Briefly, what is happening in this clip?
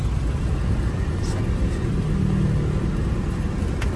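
Steady low rumble of engine and road noise heard inside a moving car's cabin.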